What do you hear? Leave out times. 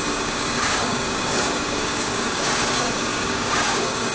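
Samsung surface-mount pick-and-place machine running.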